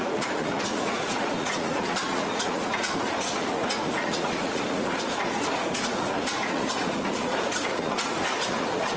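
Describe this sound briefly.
Vintage stationary gas engines running, a steady loud mechanical clatter of rapid clicks and knocks from their valve gear and linkages.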